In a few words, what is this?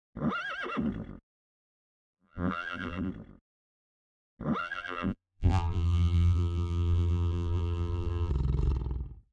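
horse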